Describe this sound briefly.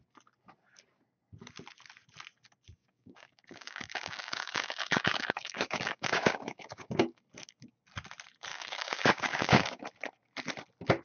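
Foil wrappers of Bowman Chrome football card packs being torn open and crinkled by hand, one pack after another.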